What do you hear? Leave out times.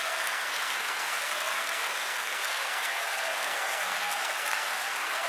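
Audience applauding, with a few voices calling out over the clapping.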